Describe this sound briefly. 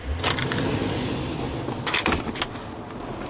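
A car's engine and road noise heard from inside the cabin: a steady low rumble with a few sharp clicks and knocks.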